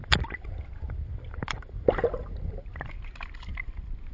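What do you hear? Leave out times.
Water splashing and sloshing around a camera in a waterproof housing, broken by several sharp knocks on the housing.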